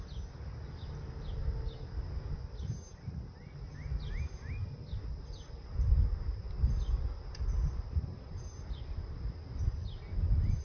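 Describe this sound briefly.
Early-morning outdoor ambience: birds calling.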